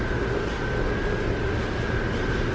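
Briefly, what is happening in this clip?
Steady low rumble and hiss of a large store's ventilation and background.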